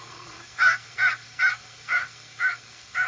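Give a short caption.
Diaphragm predator call blown as cottontail rabbit distress cries.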